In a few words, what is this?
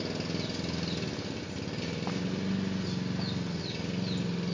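engine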